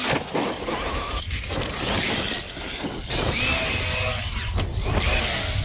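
Large electric RC basher truck running hard on dirt and getting airborne. Its motor whine rises and falls in short glides over a steady rush of tyre and wind noise.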